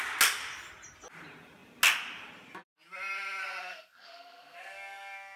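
A few sharp hand claps, one right at the start, another half a second later and a last one about two seconds in, followed by two drawn-out, wavering cries of about a second each.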